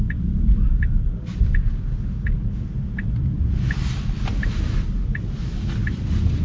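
Tesla Model 3's turn-signal indicator ticking steadily, about once every 0.7 seconds, for a right turn, heard inside the cabin over the low rumble of city traffic. A louder rush of street noise comes about four seconds in.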